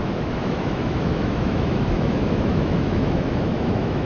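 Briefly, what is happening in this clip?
Ocean surf washing steadily onto a beach, with wind rumbling on the microphone.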